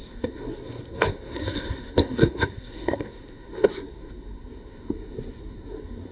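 Scissors snipping at a cardboard box, a series of short, sharp snips and clicks, loudest between about a half and two seconds in, then fainter and dying away.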